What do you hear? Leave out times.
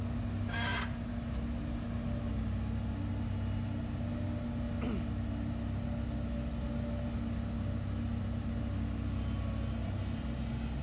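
Volvo EC210 crawler excavator's diesel engine running steadily through a dig-and-dump loading cycle into a dump truck. A few short sharp knocks break through.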